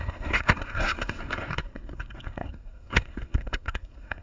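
Walking on a tarmac path: scuffing footsteps with irregular scraping, rustling and clicks. It is busiest for the first two seconds, then sparser, with one sharp knock a little over three seconds in.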